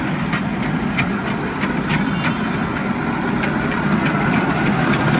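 Miniature kiddie ride train running round its circular steel track: a steady low rumble with scattered sharp clicks and clacks.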